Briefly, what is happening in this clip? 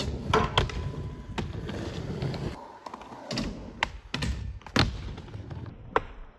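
Skateboard wheels rolling on a skatepark surface, a continuous rumble, with many sharp clacks and thuds from the board popping, hitting the rail and ledge, and landing.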